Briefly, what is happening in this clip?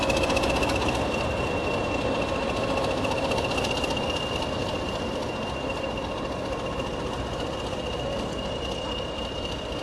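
Class 20 diesel-electric locomotive's English Electric engine idling.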